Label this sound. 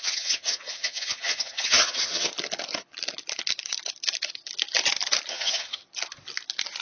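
card pack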